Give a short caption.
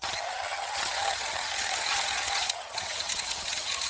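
Floor pump inflating a motorcycle inner tube.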